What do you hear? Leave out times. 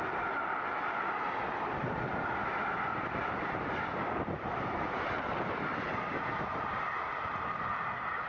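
Freight train of tank wagons passing close by.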